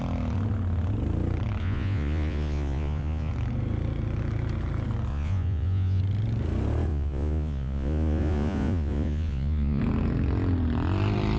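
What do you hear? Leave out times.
ATV engine running at low speed.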